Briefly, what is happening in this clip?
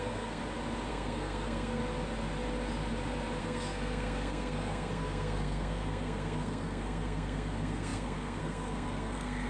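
Steady mechanical hum inside an enclosed Ferris-wheel gondola, a low rumble with a few held tones under it, and a few faint clicks.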